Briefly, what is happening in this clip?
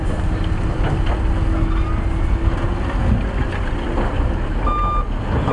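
Heavy diesel earthmoving machinery running steadily.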